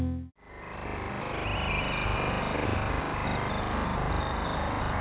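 A sustained, distorted electric-guitar drone cuts off abruptly under half a second in. A steady ambient noise haze with small scattered sounds then fades in.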